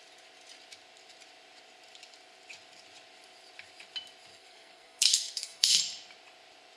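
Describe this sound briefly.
Metal drum-brake springs and hardware clinking as they are worked loose with vice grips and by hand.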